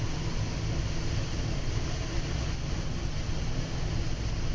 Train, Verviers - Pepinster
A ride in the driver's cabin of a Belgian AM66 electric railcar going from Verviers Central to Pepinster. Bell = green signal, buzzer = dead man's circuit. Binaural recording with Zoom H2 and OKM earmics.